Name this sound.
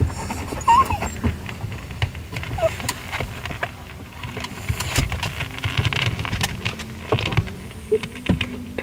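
dog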